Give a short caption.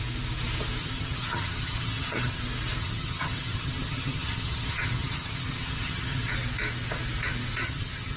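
Raw ground beef sizzling in a skillet.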